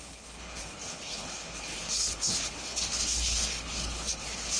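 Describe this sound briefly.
Soft rubbing and rustling of fingers spreading liquid foundation over the face and neck, picked up by a clip-on lapel microphone, over a low steady hum.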